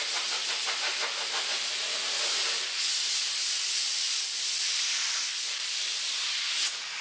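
Compressed-air blow gun blowing sanding dust off a plastic bumper cover: a loud, steady hiss of air that cuts off about six and a half seconds in, then one short blast near the end.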